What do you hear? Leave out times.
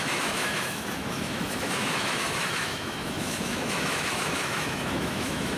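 Freight train of covered hopper cars rolling past: a steady rumble of steel wheels on the rails.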